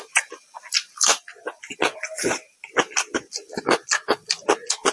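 Close-miked mouth sounds of eating: chewing and biting with many sharp crunching clicks, several a second and uneven, as crisp potato chips are chewed along with soft food.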